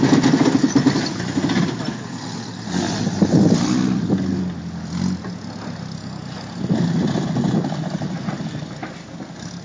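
Engine of a reproduction Krupp L2H143 truck pulling away, rising in surges at the start, about three and a half seconds in and about seven seconds in, then fading as the truck drives off.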